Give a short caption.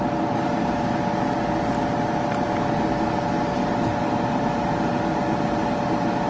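Steady background hum made of several steady tones, with no injector clicking at all: the cleaned fuel injector on the pulse tester stays silent, the sign of a stuck injector.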